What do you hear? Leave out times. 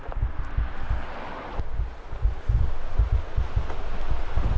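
Footsteps and rustling through grass and over rocks while a canoe is carried overturned on the shoulders, with irregular low buffeting of wind on the microphone.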